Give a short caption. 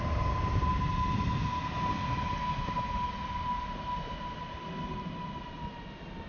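Newag Impuls 36WEa electric multiple unit pulling into a station. Its traction motors give a whine that falls slowly in pitch as the train slows, over a steady rumble of wheels on rail.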